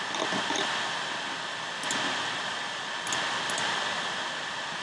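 Several faint, scattered clicks of a computer being operated, over a steady hiss.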